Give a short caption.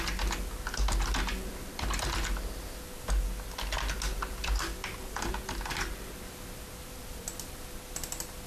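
Typing on a computer keyboard.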